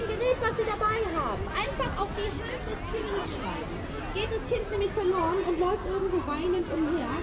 cologne, altstadt, heumarkt, weltkindertag 08
soundmap nrw: social ambiences, art places and topographic field recordings